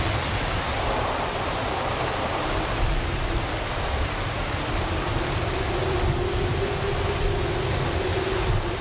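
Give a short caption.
Heavy rain and strong gusting wind lashing coconut palms: a loud, steady rushing noise, with a faint howl that rises and falls in pitch.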